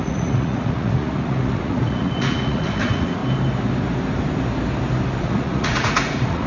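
TRA EMU800 electric train standing at the platform, its onboard equipment giving a steady low hum. Two sharp clicks come about two seconds in, and a quick rattle of knocks, the loudest sound, comes near the end.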